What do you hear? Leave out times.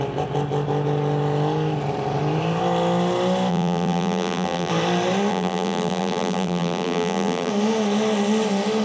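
Modified diesel 4x4 pulling truck at full throttle dragging the pulling sled.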